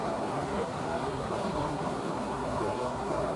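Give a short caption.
Double-headed electric freight locomotives (DB Class 152 and Class 185) passing at speed with a long intermodal freight train.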